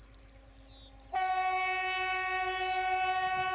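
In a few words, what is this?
diesel locomotive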